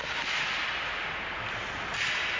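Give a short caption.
Ice hockey play on the rink: skate blades carving and scraping the ice.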